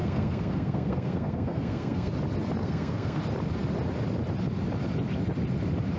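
Heavy wind rushing over a small action camera's microphone as a motorcycle rides at speed, with the motorcycle's engine running steadily underneath.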